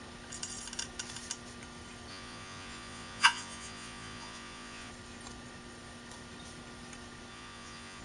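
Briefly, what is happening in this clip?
Sharp metallic clicks and taps from fingers working the exposed actuator arm and platter of an opened Maxtor hard drive.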